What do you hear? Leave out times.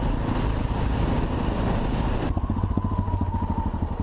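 Yamaha XT 660 X's single-cylinder engine running while the bike is ridden, with wind rushing over the camera's microphone.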